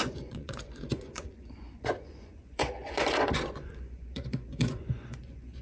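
Irregular small clicks and taps of fingers handling small screws and the aluminium vat frame while a new FEP film is pulled taut, with a brief louder rustle a little after two and a half seconds in.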